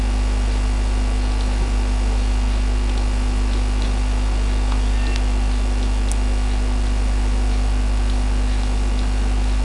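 Steady electrical mains hum, with a few faint clicks about four and a half to six seconds in.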